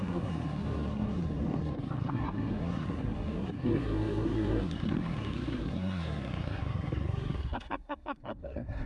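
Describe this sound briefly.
A KTM 350 four-stroke single-cylinder dirt bike engine heard from the rider's helmet, revving hard, its pitch rising and falling again and again as the throttle opens and shuts through the dunes.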